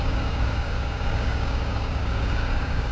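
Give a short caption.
2021 Harley-Davidson Sport Glide's 107 cubic inch Milwaukee-Eight V-twin running at a steady cruising pace, heard from the bike with a heavy low rumble of wind on the microphone.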